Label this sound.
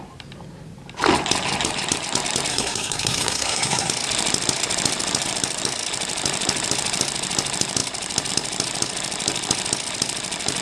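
model engine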